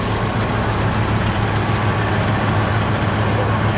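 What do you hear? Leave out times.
John Deere 8330 tractor's six-cylinder diesel engine running steadily under load while pulling a seed drill, a continuous low drone.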